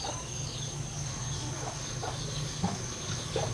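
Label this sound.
chick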